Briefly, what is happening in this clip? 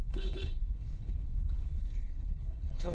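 Steady low rumble of a Maruti Suzuki Alto 800 heard from inside its cabin while driving: engine and road noise.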